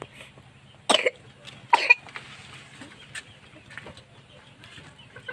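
Two short harsh cough-like sounds about a second apart, then faint clucking of chickens starting near the end over a low steady hum.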